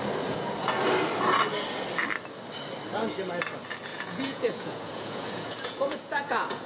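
Meat and seafood sizzling on a flat-top steel griddle, a steady frying hiss, with a few short scrapes and taps of metal spatulas on the plate.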